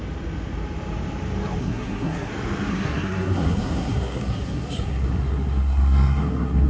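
Steady road-traffic rumble from the city streets, with one vehicle's engine growing louder for a couple of seconds near the end.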